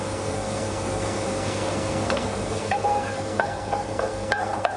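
Hot oil with fried shallots and garlic poured from a frying pan into a metal strainer, a sizzling hiss; from about two seconds in, a wooden spatula scrapes and knocks against the pan and strainer, giving a string of short metallic rings.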